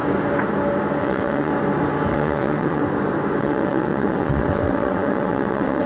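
Steady mechanical hum holding several pitches, with a faint thud about four seconds in.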